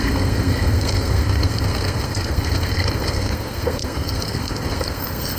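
Bicycle riding over rough pavement, recorded through a handlebar-mounted Cycliq Fly12 camera: a steady low rumble with scattered small rattles and ticks, and one sharper click about three and a half seconds in.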